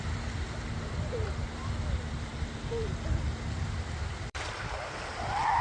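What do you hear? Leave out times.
Seaside shore ambience: small waves washing in over shallow water and wet sand, with scattered distant voices and calls.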